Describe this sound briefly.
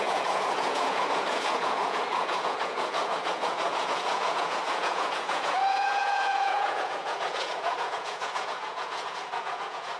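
PKP class Pt47 steam locomotive starting away with a passenger train: its exhaust chuffs begin slow and quicken into a rapid beat as it gathers speed.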